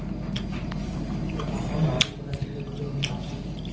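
A few sharp clicks and taps, about three, over a low steady hum.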